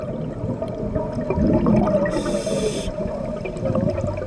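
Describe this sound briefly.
Scuba diver breathing through an open-circuit regulator underwater.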